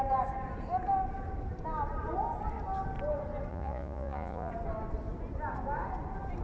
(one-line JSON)
{"title": "Roter Platz - Moskau, Roter Platz", "latitude": "55.75", "longitude": "37.62", "altitude": "152", "timezone": "GMT+1"}